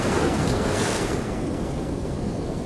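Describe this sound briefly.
Ocean surf rushing and foaming around the legs of someone standing in the whitewater, with wind buffeting the microphone.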